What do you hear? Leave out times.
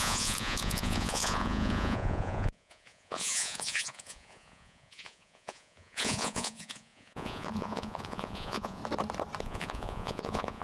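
Small objects cracking and crunching under a car tyre as it rolls over them, in a string of separate crushing takes that each start and stop abruptly.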